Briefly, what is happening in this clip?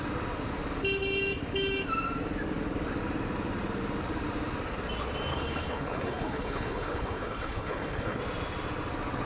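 Royal Enfield Standard 350's single-cylinder engine running steadily under way in traffic, with vehicle horns honking in short blasts.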